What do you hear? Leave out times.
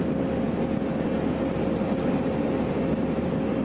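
Airbus A319 cabin during the climb after takeoff: the steady drone of the jet engines and rushing air, with a steady hum tone running through it.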